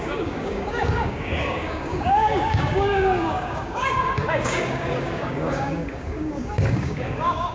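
Football being kicked on a grass pitch: several dull thuds of foot on ball, the sharpest about six and a half seconds in, among the shouted calls of players.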